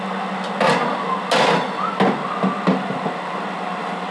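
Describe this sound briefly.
Enamel baking dish being set into an open oven.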